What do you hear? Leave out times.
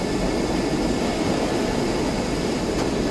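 Steady drone of background machinery in a workshop, unchanging throughout.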